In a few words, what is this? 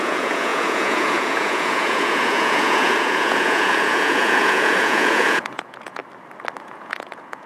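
floodwater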